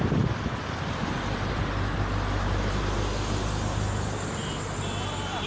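Road noise from a moving vehicle, with wind gusting on the microphone at first and a steady low engine drone through the middle. Near the end a high, steady, multi-pitched tone comes in.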